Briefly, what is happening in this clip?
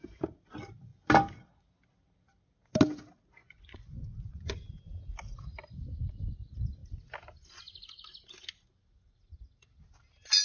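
Hands-on work with metal hardware and tools: scattered knocks, clinks and scraping.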